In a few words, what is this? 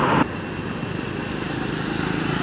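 road traffic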